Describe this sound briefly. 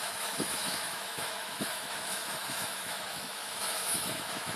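Concrete minaret collapsing.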